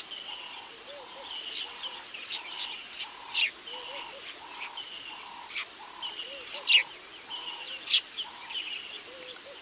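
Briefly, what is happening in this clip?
Wild birds calling.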